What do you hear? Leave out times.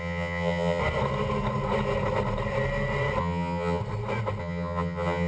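Mazda RX3's rotary engine, loud inside the stripped race cabin, its revs rising and falling over and over as the car is driven hard through an autocross course.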